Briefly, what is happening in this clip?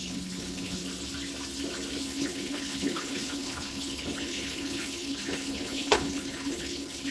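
Kitchen tap running steadily into a stainless sink.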